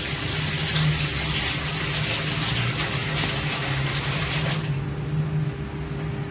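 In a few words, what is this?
pot and ladle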